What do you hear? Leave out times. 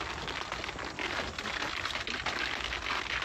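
Crisp plant leaves crackling and rustling as leafy crops are handled and picked, with a quick run of sharp crunchy snaps.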